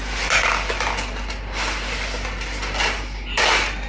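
Dry fettuccine sticks clicking and rattling against the plastic lid of a Thermomix TM6 as a bundle is pushed down through the hole in the lid. There is a sharp tap about half a second in and a brief rattle near the end.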